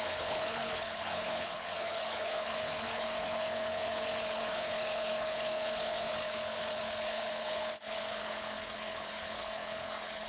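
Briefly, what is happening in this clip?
Blade 400 electric RC helicopter in flight.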